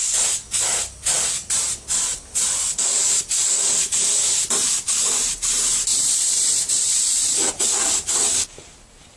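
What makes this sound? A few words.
spray gun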